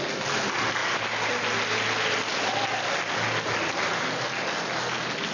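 An audience applauding: many hands clapping steadily, easing off near the end.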